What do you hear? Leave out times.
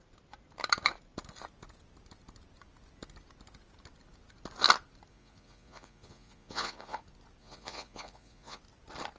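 Fingernails tapping and scratching on the printed side of a Sakuma Drops metal candy tin.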